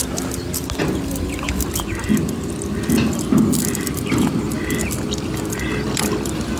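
A duck quacking faintly, several short calls spread over a few seconds, over low outdoor rumble, with one sharp click about half a second in.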